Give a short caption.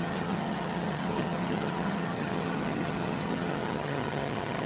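Steady mechanical hum.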